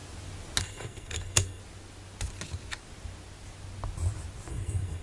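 Several sharp clicks and taps as coloured pencils are handled. From about three and a half seconds in comes the light scratching of a coloured pencil on sketchbook paper.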